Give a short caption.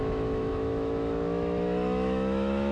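Aprilia RSV4 Factory's V4 engine under hard acceleration.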